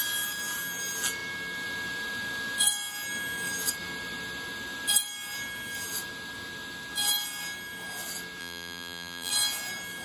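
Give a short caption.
SawStop table saw running with a standard blade, cutting a dado notch in a wooden board with repeated passes.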